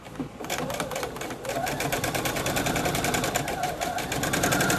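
Electric sewing machine stitching a seam that joins two pieces of quilt fabric. It starts up about half a second in, speeds up, and runs at a steady fast stitching rate from about two seconds in.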